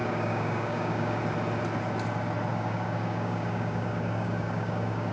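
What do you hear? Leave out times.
Bridgeport Series II milling machine running with a steady electric motor hum.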